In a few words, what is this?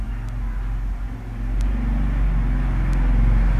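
vehicle engine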